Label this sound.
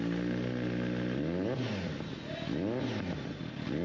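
motorcycle exhaust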